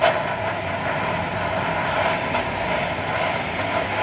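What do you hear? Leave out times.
Gas welding torch hissing steadily as it welds a car's exhaust pipe, with a few faint clicks.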